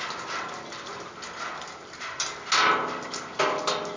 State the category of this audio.
Soundscapes > Urban